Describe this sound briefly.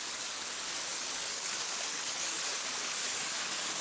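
Mountain stream rushing over rocks.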